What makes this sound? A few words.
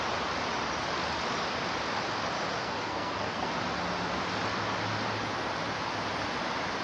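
background noise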